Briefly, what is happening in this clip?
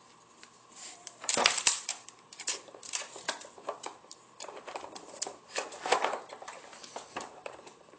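Hard plastic dog puzzle toy clicking and knocking as a dog noses and paws at its lid, drawers and pegs.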